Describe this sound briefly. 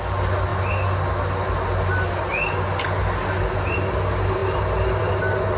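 Road traffic.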